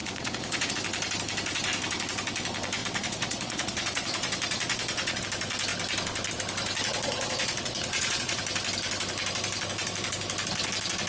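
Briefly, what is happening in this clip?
Miniature oscillating-cylinder steam engine in an Era Collection walking stick running fast, a rapid run of exhaust chuffs and clicks, fed through a hose from a small boiler.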